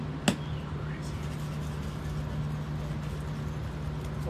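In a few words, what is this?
cocktail shaker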